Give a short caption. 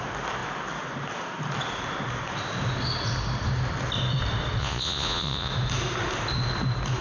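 Table tennis play: the celluloid ball clicking off the rubber bats and the table in a rally, with short high squeaks of players' shoes on the sports hall's wooden floor over the hall's steady background noise.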